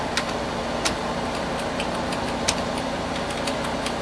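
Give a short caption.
Computer keyboard keys struck now and then, short sharp clicks at irregular intervals, over the steady fan hum of a running PC.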